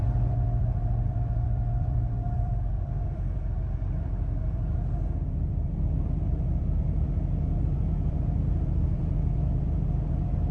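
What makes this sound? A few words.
truck engine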